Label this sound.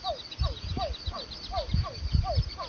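animal call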